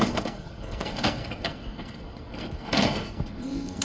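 A few sharp clinks of coins being pushed into a gachapon capsule-toy machine's coin slot, the loudest about two and a half seconds in, over steady shop background noise.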